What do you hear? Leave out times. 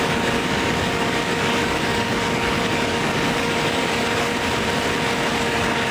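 A small electric RC airplane's motor and propeller whining steadily in flight, heard from a camera carried on board, with wind rushing past.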